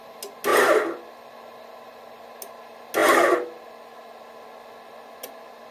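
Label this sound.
rosin press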